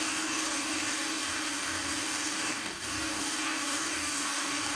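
Electric hand mixer running steadily, its beaters whisking cocoa cake batter in a glass bowl, with a brief dip in the motor's hum about three seconds in.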